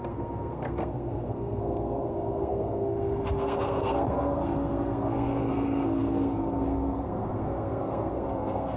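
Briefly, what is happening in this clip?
Scraping, rubbing and knocking as a landing net, a hooked lure and a freshly caught largemouth bass are handled against a small boat's hull.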